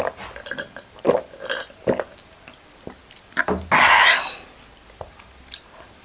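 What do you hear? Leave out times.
Close-miked drinking.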